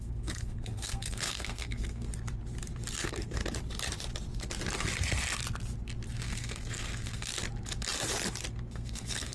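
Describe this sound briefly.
Topps Heritage baseball card pack wrappers being torn open and crinkled by hand, in repeated bursts of crackling.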